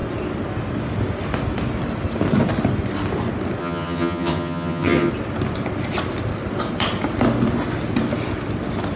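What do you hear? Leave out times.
A cardboard phone box being handled and its tear tab worked open: scattered sharp clicks and taps of fingers and paperboard with light rustling between them.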